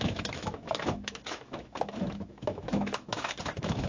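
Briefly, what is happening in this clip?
Busy lab bench work: a steady, irregular patter of small clicks, taps and knocks of plastic labware, pipettes, tip boxes and tubes, handled by several people at once.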